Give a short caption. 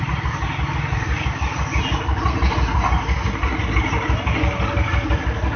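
An engine idling with a steady low throb.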